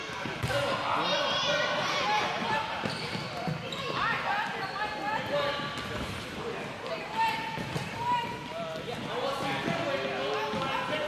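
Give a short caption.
Many children's voices calling and chattering over one another in a gymnasium, with soccer balls thumping now and then on the hardwood floor.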